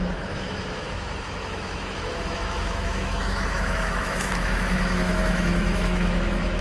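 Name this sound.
garbage truck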